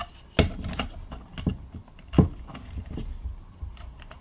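Plastic clicks and knocks as a small cooling fan is pressed and fitted into a 3D-printed plastic extruder bracket by hand, two of the knocks louder than the rest.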